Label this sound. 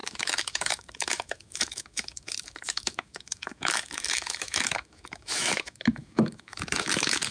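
card pack wrapper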